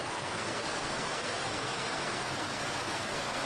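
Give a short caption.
Waterfall: water cascading down rock steps in a constant, loud rush with no breaks.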